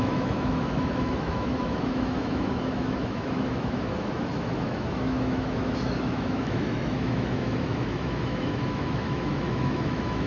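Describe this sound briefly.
MBTA Green Line light-rail trains in an underground station: a steady rumble and hum from a train on the tracks.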